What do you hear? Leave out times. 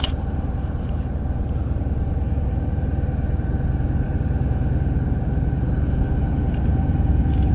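Irish Rail GM 071-class diesel locomotive (EMD 645 two-stroke engine) drawing near and passing close by.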